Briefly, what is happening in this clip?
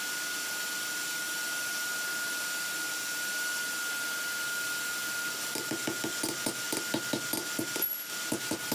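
Hand hammer forging a steel lawnmower blade held in tongs on an anvil.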